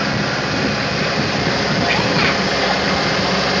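A vehicle engine running steadily with a low hum under a constant rushing noise, as from the tow vehicle pulling the ride carriage.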